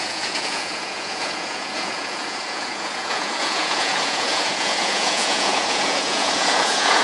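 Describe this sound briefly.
Road traffic.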